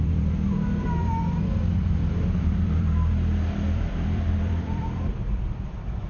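Steady low hum of a running engine, with a few faint, short mews from a kitten about half a second in and again later. A brief noisy burst right at the end.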